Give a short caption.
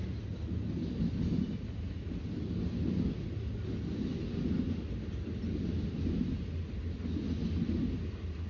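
A freight train passing close by on jointed or welded rail.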